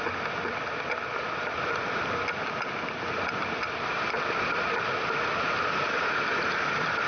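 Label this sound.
wind noise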